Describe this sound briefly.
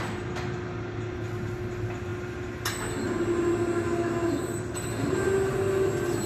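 RAS Turbobend Plus 62.30 CNC folding machine running a 120-degree bend cycle.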